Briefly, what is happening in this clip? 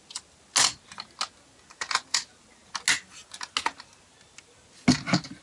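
Irregular clicks and taps of objects being handled close to the microphone.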